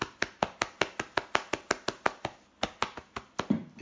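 Handheld microphone tapped rapidly by hand, each tap picked up by the mic as a sharp knock, about six taps a second with a short break about two-thirds of the way through.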